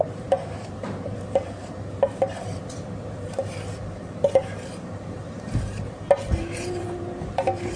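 A metal spoon clinking and scraping against a pan while thick chocolate sugar syrup is spooned and poured out onto a cake: irregular short clinks with a slight ring, about a dozen of them.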